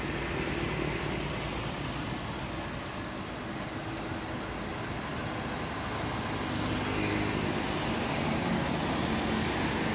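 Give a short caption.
Heavy diesel tractor-trailer trucks hauling low-loader trailers drive past one after another, their engines running steadily over the noise of road traffic.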